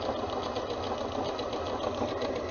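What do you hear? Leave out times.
Janome C30 sewing machine stitching an overcasting stitch along a fabric edge.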